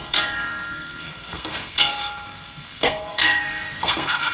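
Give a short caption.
A metal spatula striking and scraping a metal wok while green beans and eggs are stir-fried.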